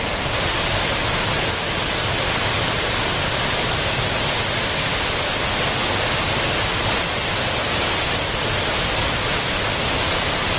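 Floodwater pouring over a wall and cascading downhill as a steady, unbroken rush of white water.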